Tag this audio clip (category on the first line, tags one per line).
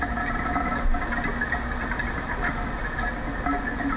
Soundscapes > Nature
field-recording
weather-data
nature
artistic-intervention
phenological-recording
modified-soundscape
raspberry-pi
Dendrophone
alice-holt-forest
sound-installation
natural-soundscape
data-to-sound
soundscape